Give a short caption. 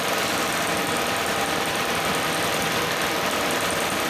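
Metal-caged electric table fan running, a steady hum with a few fixed tones over an even hiss.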